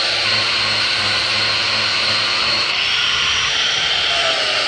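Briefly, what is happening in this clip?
Handheld power grinder running at high speed with a steady high-pitched whine, stripping paint off an aluminum boat hull.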